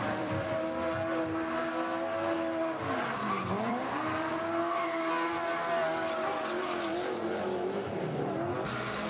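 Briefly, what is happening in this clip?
Drift cars' engines revving hard, pitch swinging up and down again and again as they slide through the corners, over tyre squeal from the sliding rear wheels.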